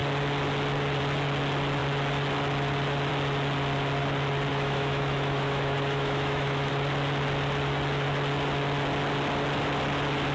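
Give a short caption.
Swift 40 model plane's .46 nitro glow engine running steadily at flying speed, very loud and close from the wing-mounted camera, holding an even pitch over a dense hiss of rushing air.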